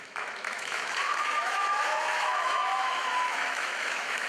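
Audience applauding and cheering, swelling about a second in.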